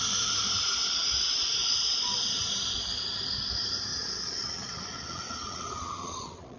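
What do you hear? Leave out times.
The automatic-tool-change spindle of a FORSUN FS1630ATC CNC router hissing steadily during a tool change.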